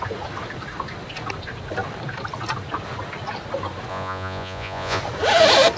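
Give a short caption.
Water lapping and trickling against the hull of a small sailboat under way.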